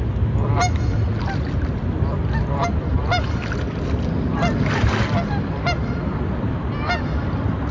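Geese honking repeatedly, short calls coming one to two a second, over a steady low rumble.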